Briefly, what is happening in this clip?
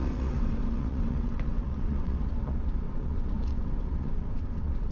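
Chevy Silverado 2500's 6.0-litre LQ4 V8, stock intake and exhaust, on a full-throttle acceleration run. Over steady road and engine rumble.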